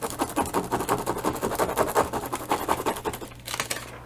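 Rapid scratchy rubbing of a hand over a thin plastic stencil pressed onto a canvas, many quick strokes one after another, easing off near the end.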